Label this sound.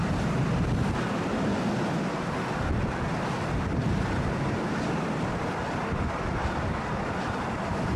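freight train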